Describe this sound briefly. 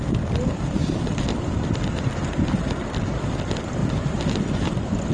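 Wind rumbling on the microphone of a rider moving along on a road bicycle, steady with irregular gusts.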